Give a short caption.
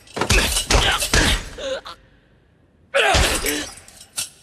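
A series of heavy kicks and blows landing on a body, about five of them, each a sudden thud.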